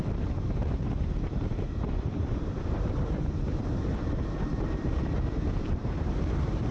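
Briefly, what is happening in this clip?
Kawasaki Ninja 250 motorcycle under way, its parallel-twin engine running beneath heavy, steady wind buffeting on the microphone at riding speed.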